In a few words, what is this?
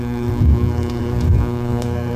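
electrical hum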